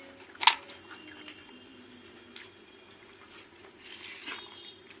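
Crisp deep-fried raj kachori shell cracking as fingers break open its top: one sharp crack just under a second in, then a few small crackles as pieces are pulled away.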